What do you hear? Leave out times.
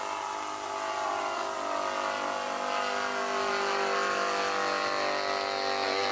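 The 120cc petrol engine of a Goldwing Corvus Racer aerobatic RC plane running in flight, its pitch rising and falling as it manoeuvres and passes.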